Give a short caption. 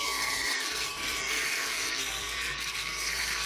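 Benchtop milling machine running, a 12 mm HSS end mill in an R-8 collet cutting metal: a steady motor hum with a constant high whine.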